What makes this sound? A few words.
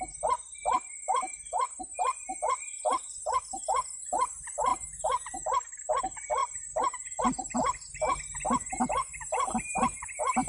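waterhen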